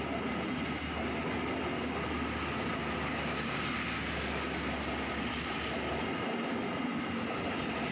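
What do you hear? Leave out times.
A train running past on the track, its rolling noise steady.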